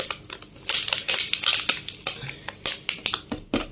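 A small plastic sachet crinkling and crackling as it is handled and torn open: a quick, irregular run of crisp crackles.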